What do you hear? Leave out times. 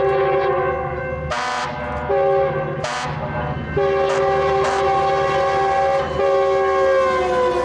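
Metrolink commuter train's multi-chime air horn sounding a series of long chord blasts.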